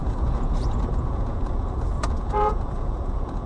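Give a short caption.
Car engine and road rumble heard from inside a moving car.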